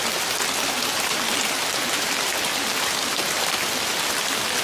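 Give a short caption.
Steady rain: an even hiss of rainfall with many small drop ticks scattered through it.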